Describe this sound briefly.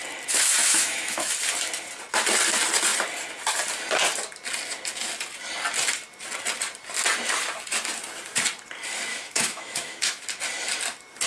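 Thin aluminium foil trays and a plastic tub being handled, crinkling and clattering in irregular bursts, as chicken fillets are worked through crushed tortilla chips for a coating.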